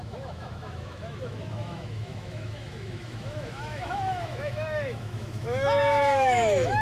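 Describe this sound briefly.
V8 cars rumbling as they drive slowly past.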